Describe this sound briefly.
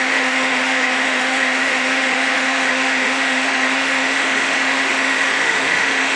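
NutriBullet Rx blender motor puréeing strawberries and lemon juice.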